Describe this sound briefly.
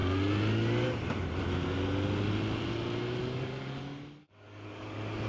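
Motorcycle engine accelerating through the gears.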